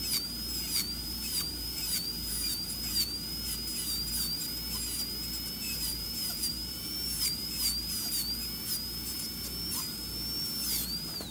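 Dental high-speed handpiece whining steadily as its bur cuts a cavity preparation. The pitch dips briefly about every half second as the bur is brushed against the tooth in short, intermittent strokes. Near the end the whine falls in pitch as the handpiece slows.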